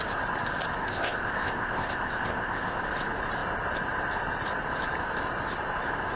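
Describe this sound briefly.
A horse's hooves on dirt while it circles on a lunge line: faint, scattered footfalls over a steady background hiss.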